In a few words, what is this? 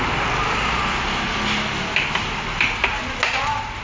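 laptop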